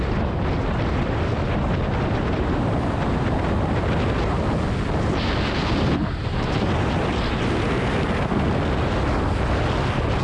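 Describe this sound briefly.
Wind buffeting the microphone of a motorcycle on the move, with the bike's engine running steadily underneath.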